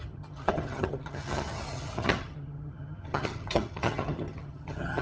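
Takeout packaging being handled: a few sharp knocks and clicks, with a stretch of rustling, over a low steady hum.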